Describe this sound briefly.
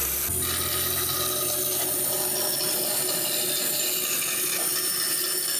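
Woodworking band saw ripping a pine board lengthwise, the blade cutting steadily through the wood.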